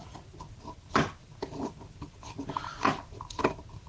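Thin screwdriver turning the battery-cover screw in the plastic underside of a bathroom scale: faint scraping with a few sharp clicks, the loudest about a second in and about three seconds in.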